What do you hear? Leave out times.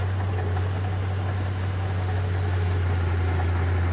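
Komatsu D37P crawler bulldozer's diesel engine running under working load, its low note dipping and recovering several times as it pushes earth.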